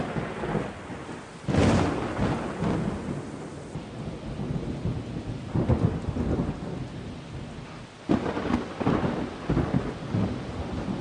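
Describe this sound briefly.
Thunderstorm: rolling thunder over steady rain, with about four loud peals that each break suddenly and fade out in a low rumble.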